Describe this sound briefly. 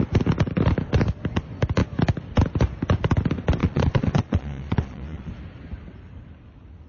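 Fireworks display.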